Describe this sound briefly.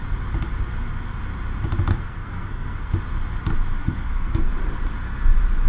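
Computer mouse clicks, a dozen or so single and paired clicks at irregular intervals, over faint steady background noise.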